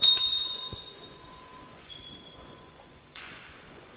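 A small metal bell struck once, sharply and loudly, ringing with several high tones that die away over about a second and a half, followed by a fainter ding about two seconds in. A short scuffing noise comes near the end.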